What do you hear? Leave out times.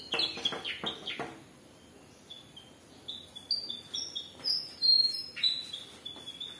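Small birds chirping in quick strings of short high notes, in two spells, with short scratchy noisy bursts mixed in.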